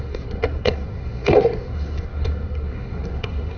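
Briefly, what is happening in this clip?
A few light clicks of tools and parts being handled on a workbench.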